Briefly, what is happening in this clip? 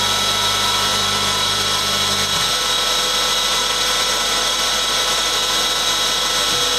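DIY-converted CNC milling machine running a 2 mm carbide end mill at about 6,000 rpm, cutting a profile in a metal plate.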